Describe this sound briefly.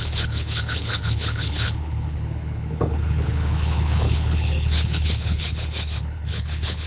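Wire brush scrubbing the metal end housing of a tractor starter motor in rapid back-and-forth strokes.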